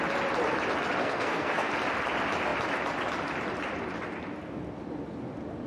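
Audience applause, loud for about four seconds and then dying down to quieter scattered clapping.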